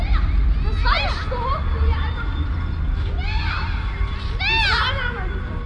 monheim, weddinger strasse, city spielplatz
nachmittags kinderstimmen am spielplatz
soundmap nrw:
social ambiences, topographic fieldrecordings